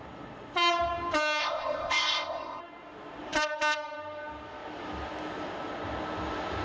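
Class 66 diesel locomotive sounding its two-tone horn: three blasts in quick succession, then two short ones about a second later. After that the locomotive's engine and train noise grow steadily louder as it approaches.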